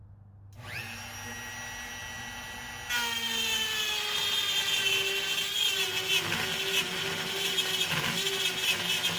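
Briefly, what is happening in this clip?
Handheld electric router cutting the edge of a quarter-inch clear acrylic panel.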